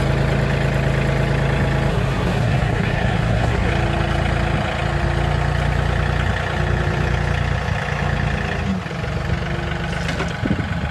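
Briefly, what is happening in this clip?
John Deere 3033R compact tractor's three-cylinder diesel engine running.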